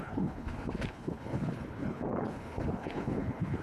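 Wind gusting on the microphone in uneven swells, with a few faint knocks.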